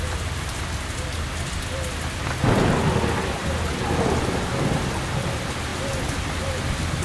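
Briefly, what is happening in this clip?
Steady heavy rain falling.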